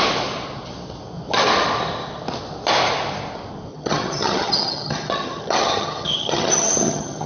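Badminton rackets striking a shuttlecock in a rally, about half a dozen sharp hits roughly a second apart, each ringing on in the echo of a large hall.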